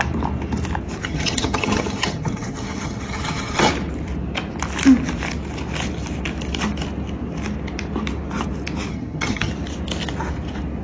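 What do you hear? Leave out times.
Tape being torn, pressed and smoothed by hand around a plastic bottle's base on a plastic box lid: faint crinkling, scratching and rustling.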